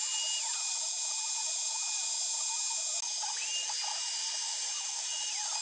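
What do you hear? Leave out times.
Atlas Copco router running steadily as the spindle of a CNC router, its bit cutting into wood.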